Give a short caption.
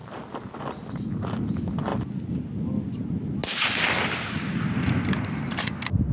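A steel plate target rings with a clang after being hit by a rifle bullet.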